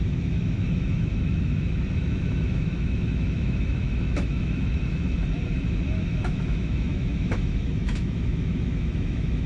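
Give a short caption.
Steady cabin noise of a jet airliner on descent, heard from inside the cabin.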